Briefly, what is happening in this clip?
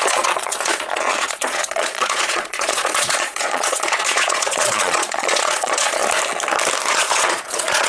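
Thin clear plastic bag crinkling steadily as an action figure is handled and worked out of it.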